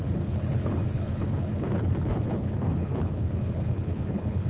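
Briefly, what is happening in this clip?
Boat engine running steadily at speed, mixed with the rush of water churned up in its wake.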